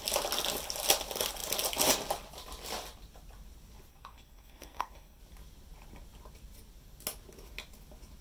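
Plastic packaging crinkling and rustling as a kit part is unwrapped. It goes on for about three seconds, then gives way to a few faint taps and clicks.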